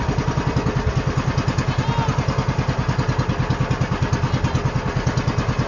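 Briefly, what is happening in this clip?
Outrigger boat's inboard engine running steadily.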